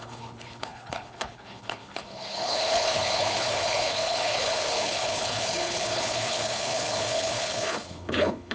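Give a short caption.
Hand tools cutting and rasping a hardboard panel.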